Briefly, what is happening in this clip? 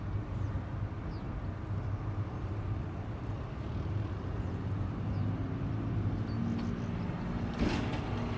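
Boeing P-8 Poseidon's twin turbofan jet engines heard during a display pass.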